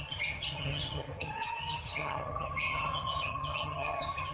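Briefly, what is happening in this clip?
A brood of young chicks peeping continually, many short, high calls overlapping one another, faint.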